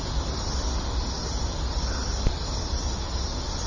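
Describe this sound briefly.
Steady high-pitched chorus of tropical forest insects, pulsing evenly throughout, over a low rumble.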